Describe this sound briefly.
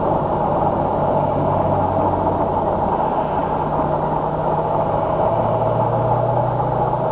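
Steady road traffic noise: vehicles passing on a dual carriageway, tyres and engines.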